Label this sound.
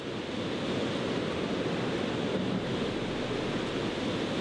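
waterfall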